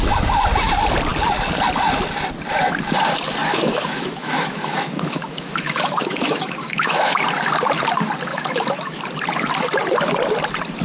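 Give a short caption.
A hooked pike being reeled in on a spinning rod: irregular water splashing with handling noise from the reel and boat.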